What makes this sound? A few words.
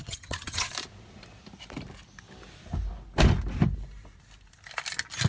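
car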